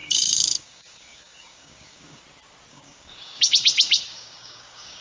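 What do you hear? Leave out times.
Recording of a wood thrush singing.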